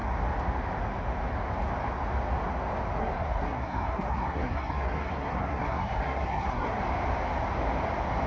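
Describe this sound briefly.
Steady running noise heard inside the cabin of an E5 series shinkansen at speed in the Seikan Tunnel: a constant deep rumble with a rushing hiss of wheels and air.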